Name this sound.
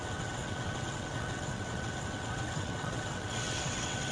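locomotive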